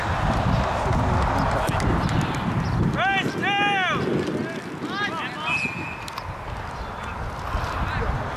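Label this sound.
whistle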